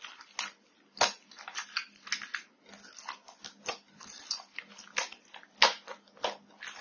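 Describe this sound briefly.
Sticky slime mixed with glitter and small beads being squeezed and kneaded by hand.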